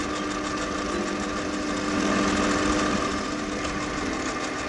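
Metal lathe running, its motor and drive giving a steady hum while the cutting tool turns a bronze-filled PTFE rod, shedding curled chips. The running gets a little louder for a second or so in the middle.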